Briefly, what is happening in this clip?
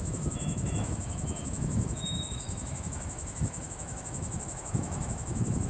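Steady high-pitched buzz of insects, with low rumbling and a few dull thumps beneath it.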